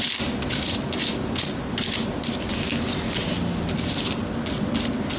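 Beetroot grated by hand on a flat stainless-steel grater: a quick run of short scraping strokes, about two to three a second.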